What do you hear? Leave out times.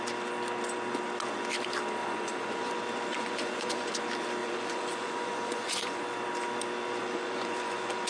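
Shovel digging into the ground.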